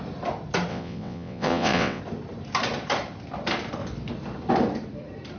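A series of sharp plastic clacks, several in quick pairs, from Nerf foam-dart blasters being handled, primed and loaded.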